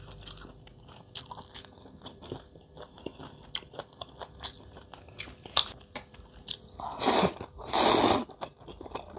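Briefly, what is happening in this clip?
Mouth sounds of a person eating rice-noodle soup with fresh lettuce.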